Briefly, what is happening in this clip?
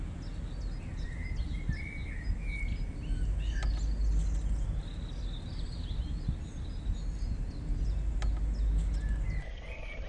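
Outdoor ambience: small birds chirping in short, scattered calls over a steady low rumble.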